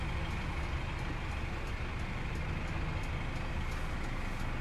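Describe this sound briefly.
Gazelle Next minibus engine idling, a steady low hum heard from inside the passenger cabin.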